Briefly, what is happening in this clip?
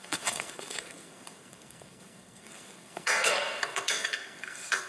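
A dog's claws clicking irregularly on a tile floor as it walks about.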